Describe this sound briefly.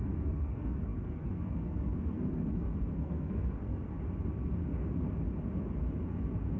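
Steady low rumble of a moving passenger train heard from inside a carriage, the wheels running on the rails at speed, with a faint steady hum above it.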